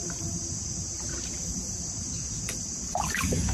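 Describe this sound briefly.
Water sloshing in a plastic gold pan as it is swirled and dipped in a shallow creek while the gravel is rinsed out.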